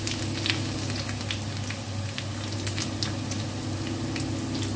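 Potato pieces frying in hot oil in a frying pan: a steady sizzle with scattered small pops and crackles, over a steady low hum.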